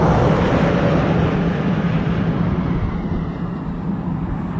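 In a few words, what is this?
truck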